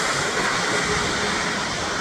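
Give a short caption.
Boeing 777-300ER's GE90-115B turbofan engines on final approach: a steady jet roar that slowly fades and dulls as the airliner moves away after passing low overhead.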